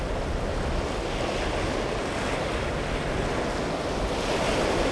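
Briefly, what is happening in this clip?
Wind buffeting the microphone over choppy sea water washing against jetty rocks.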